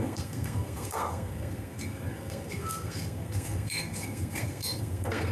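Shredded red cabbage being packed by hand into a glass jar: soft rustling of the cabbage, with a few light clicks and knocks of the glass jar. The rustling grows louder near the end.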